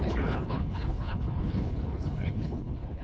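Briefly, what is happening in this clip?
Wind buffeting the microphone, a steady low rumble.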